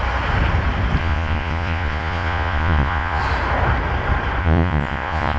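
Semi truck's engine running at low speed as the rig creeps forward, with a steady wet hiss of tyres and rain, heard from a camera mounted outside the cab.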